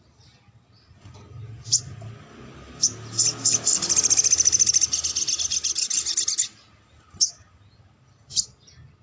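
Olive-backed sunbird calling: a few sharp, high single chirps, then a fast, high trill lasting about three seconds, followed by more single chirps.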